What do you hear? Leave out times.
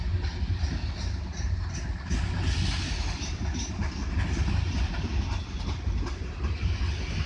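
Loaded coal hopper cars rolling past close by: a steady low rumble of steel wheels on rail, with rapid clickety-clack as the wheels pass.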